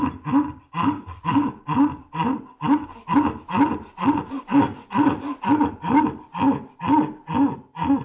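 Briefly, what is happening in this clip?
A man's laughter played back slowed down.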